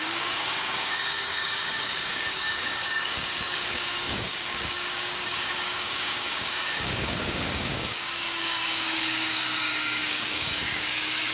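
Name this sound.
circular saw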